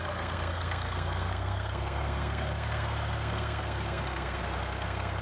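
Diesel farm tractor engine running steadily under load as it pulls a gravel-laden trailer through a stream, with water splashing around the wheels.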